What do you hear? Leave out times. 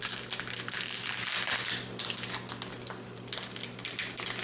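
Plastic packaging crinkling and crackling in irregular bursts as it is handled to unwrap a crankbait fishing lure.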